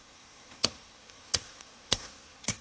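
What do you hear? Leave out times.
A hand slapping a potato down onto the muzzle of a PVC potato-gun barrel, forcing it into the pipe.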